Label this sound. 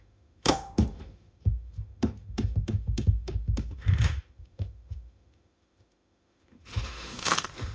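slime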